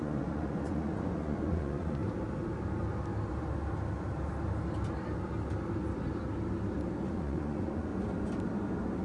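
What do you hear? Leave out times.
Steady low rumble of an Airbus A320 in cruise, engines and airflow heard from inside the cabin lavatory. A few light clicks of handled fittings sound over it.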